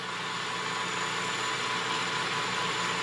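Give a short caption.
Small metal lathe running steadily, its motor and gearing humming and whining, while a parting tool is fed slowly into the spinning bar stock by the cross-slide handwheel to cut the part off.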